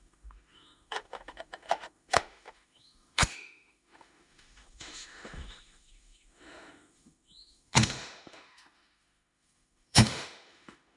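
Metallic clicks of an AR-15 in 300 Blackout being handled and readied, then two shots about two seconds apart, each followed by a short echo. The rifle wears a suppressor.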